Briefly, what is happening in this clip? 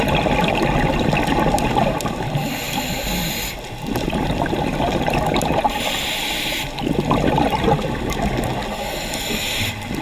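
Scuba diver breathing through a regulator underwater. Each breath is a short hiss on the inhale.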